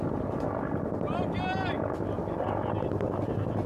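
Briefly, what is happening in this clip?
Automatic gunfire.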